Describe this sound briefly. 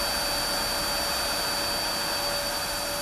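Upright vacuum cleaner switched on with a click, its motor spinning up within a moment to a steady whine over a loud rush of air.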